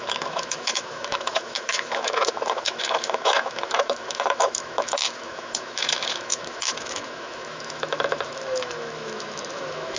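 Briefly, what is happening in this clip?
Irregular sharp clicks and metallic clinks of a guitar pedal being taken apart by hand: screws, knobs and the folded steel enclosure knocking and rattling on a bench.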